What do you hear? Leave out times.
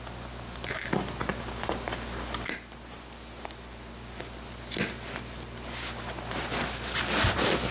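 Old upholstery fabric being handled and pulled off a chair seat.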